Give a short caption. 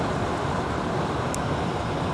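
Steady road and wind noise of a car driving along a highway, heard from inside the cabin.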